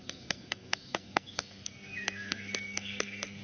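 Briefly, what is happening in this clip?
A small hand hoe chopping into stony soil.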